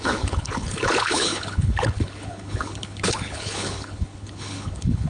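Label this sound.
water splashing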